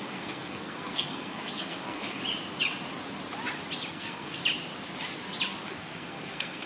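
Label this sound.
animal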